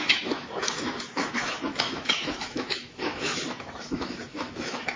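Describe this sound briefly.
Close-miked eating sounds from hand-peeled bamboo shoots: wet chewing, sucking and lip smacks, along with the rustle of husks being peeled. Many small irregular clicks and crackles follow one another without a break.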